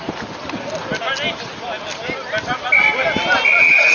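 Referee's whistle blown twice, a short blast about three seconds in and a longer one near the end, signalling a penalty, over faint voices of players on the field.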